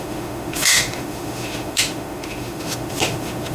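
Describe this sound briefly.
Cold Steel Recon 1 tanto folding knife being worked open and shut over and over.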